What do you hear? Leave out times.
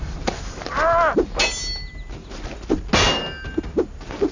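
Steel swords clashing against each other and against round metal shields: several sharp clangs, each ringing on briefly.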